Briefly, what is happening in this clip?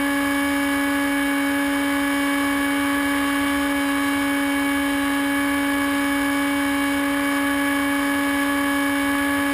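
Hawk Sky RC plane's electric motor and propeller running steadily in flight, heard from a camera mounted on the plane.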